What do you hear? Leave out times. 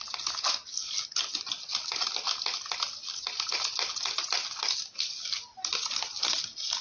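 Metal spoon stirring briskly in a clear plastic bowl of lemon juice and oils.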